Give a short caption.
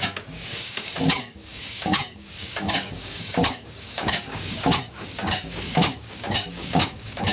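1910 Cooper-Bessemer 35 HP single-cylinder two-stroke engine running, firing in a regular rhythm of sharp beats as its large flywheel turns.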